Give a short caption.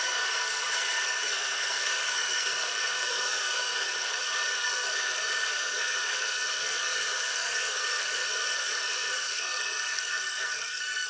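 Vertical milling machine's end mill cutting a square on a round bar held in a vise, in sped-up playback, so the cut comes out as a steady high whine.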